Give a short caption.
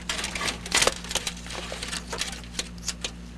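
PC power-supply cables and plastic connectors being handled inside a computer case, with irregular sharp clicks and rustling as the leads are pushed around and plugged in. A steady low hum runs underneath.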